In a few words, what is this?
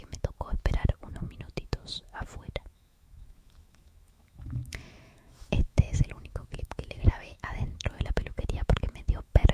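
whispering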